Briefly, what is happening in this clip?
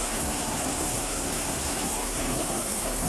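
Mobile maize sheller (corn thresher) running steadily under load, shelling cobs, with husks and chaff blowing out of its discharge chute.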